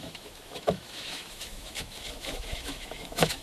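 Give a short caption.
Irregular light clicks and taps of hands handling parts inside an RC boat's hull.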